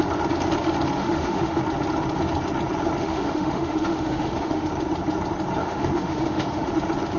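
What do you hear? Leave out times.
Small single-cylinder oscillating (wobbler) live-steam model engine running fast and steady with an even mechanical chatter: it is running well and smoothly.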